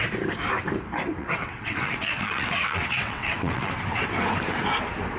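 An American Staffordshire terrier and a French bulldog panting while they play, in quick, rough breaths several times a second. A single sharp knock comes about three and a half seconds in.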